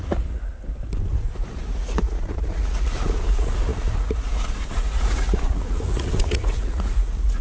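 Skis hissing through deep powder snow while wind rushes and rumbles on a body-worn action camera's microphone, with a few sharp knocks along the way.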